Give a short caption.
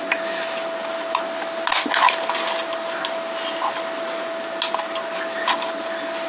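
Hand-held hole punch snapping through the thin aluminium wall of a soda can.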